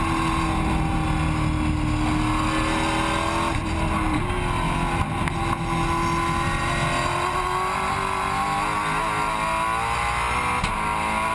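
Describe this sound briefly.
2011 Holden Commodore V8 Supercar's 5-litre V8 engine heard from inside the cockpit, running hard on a lap. Its pitch climbs through each gear and drops at the gear changes and under braking, several times over.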